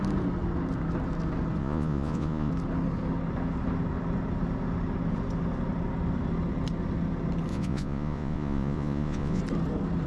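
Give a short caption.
A heavy tow truck's engine runs steadily, with occasional shifts in pitch. Over it, steel rigging chain and a grab hook clink and rattle now and then as they are handled.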